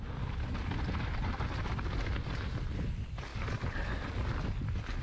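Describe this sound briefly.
Mountain bike ridden fast down a dirt trail, heard from the rider's camera: wind buffeting the microphone over a steady rumble of tyres on dirt and short knocks and rattles as the bike hits bumps and roots.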